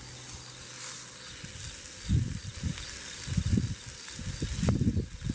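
Hamburger patty sizzling in a skillet on a gas camp stove, a steady hiss. From about one and a half seconds in, louder low rumbles and thumps come and go over it.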